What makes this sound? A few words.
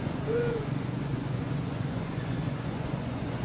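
monkey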